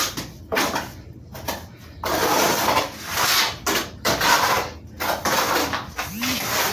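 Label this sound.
trowel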